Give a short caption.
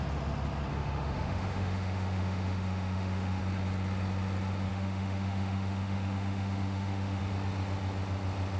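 John Deere 55-series tractors' six-cylinder diesel engines pulling multi-furrow ploughs under load.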